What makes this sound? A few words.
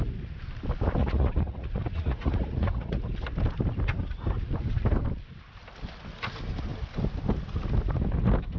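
wind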